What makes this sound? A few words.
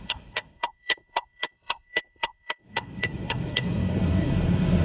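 oven beep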